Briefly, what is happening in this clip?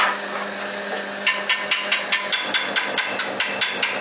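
Stick welder tack-welding the ends of a stacked steel Damascus billet held in a vise.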